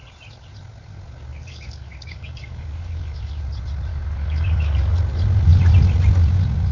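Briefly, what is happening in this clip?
Outdoor garden ambience: birds chirping on and off.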